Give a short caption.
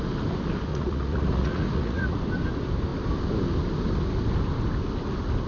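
Strong wind buffeting the microphone in a steady, loud rush, over choppy water slapping against a rocky shore.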